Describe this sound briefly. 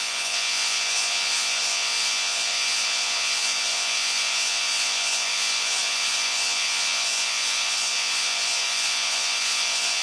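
Cordless drill spinning a flex ball hone inside the cylinder bores of a Ford flathead V8 block, honing the walls with a steady whine and the rub of the abrasive on the iron.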